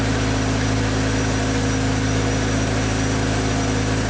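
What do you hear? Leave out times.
Large forklift's engine running at a steady, even speed with a constant low hum and no revving, while it slowly shifts a heavy press brake.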